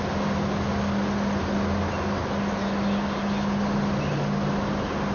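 Wind gusting through leafy trees, a steady rush of rustling foliage, over a steady low hum and a few faint high chirps.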